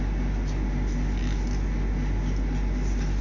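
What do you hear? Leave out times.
A steady low background hum throughout, with faint crisp rustles and creasing of paper as a sheet of origami paper is folded and pressed flat by hand.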